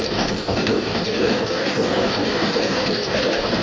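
Charcoal forge fire crackling and hissing steadily.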